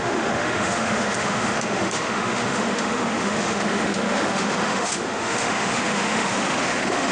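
Shrink-wrap heat tunnel running: a steady blower rush with scattered clicks and clacks from the machinery, the loudest clack about four and a half seconds in.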